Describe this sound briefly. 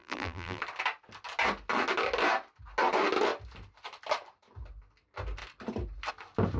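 White plastic wrapping rustling and crinkling as an item is wrapped by hand, with knocks of things handled on a table.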